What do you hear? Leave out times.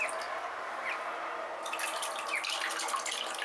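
A brood of Khaki Campbell ducklings peeping in short, high chirps while they paddle and splash in shallow water in a bathtub, with small drips and splashes throughout.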